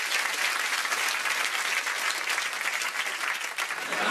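Studio audience applauding steadily, getting louder near the end.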